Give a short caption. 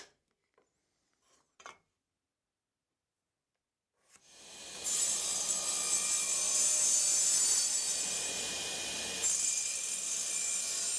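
Electric power saw cutting a wooden box side to a rough 45-degree mitre: a few light handling clicks.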